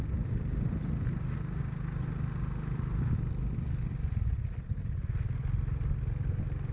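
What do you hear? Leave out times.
Motorbike engine running steadily while riding, with wind rumbling on the microphone.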